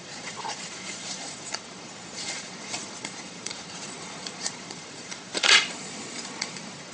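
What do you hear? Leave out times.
A deck of paper playing cards being handled.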